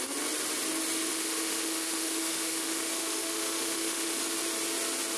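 Electric kitchen blender running, chopping garlic, ginger, onion and chili into a paste. It starts right away, its pitch rising briefly as the motor spins up, then runs loud at a steady pitch.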